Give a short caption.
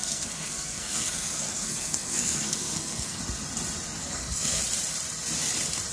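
Sirloin steak sizzling on a rotisserie spit over open grill flames: a steady sizzling hiss with frequent crackles and pops.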